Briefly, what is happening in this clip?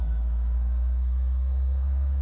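Diesel locomotive of a Metra commuter train working up as the train pulls out.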